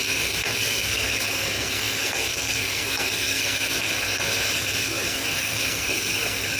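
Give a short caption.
Chopped onions and tomatoes sizzling as they fry in a stainless steel pan, while a metal spoon stirs them with occasional sharp clinks against the pan.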